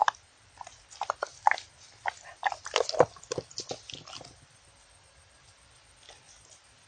Speech > Solo speech
recorded at mobile phone